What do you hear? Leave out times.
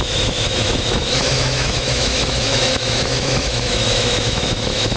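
Drone's electric motors and propellers whining steadily at close range, the pitch wavering slightly as the throttle changes, over a low wind rumble on the microphone.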